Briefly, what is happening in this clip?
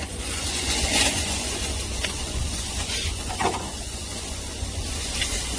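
Cubes of meat sizzling on a wire grill over burning charcoal: a steady hiss, with scattered sharp crackles now and then as the pieces are turned.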